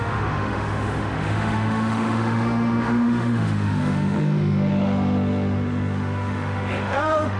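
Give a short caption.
A motor vehicle's engine running steadily.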